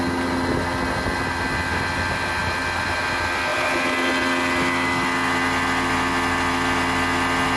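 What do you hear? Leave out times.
40 hp three-cylinder Mercury two-stroke outboard running under way with a newly fitted fuel pump, steady and without faltering.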